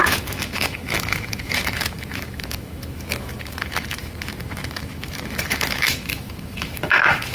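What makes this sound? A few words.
plastic wrapping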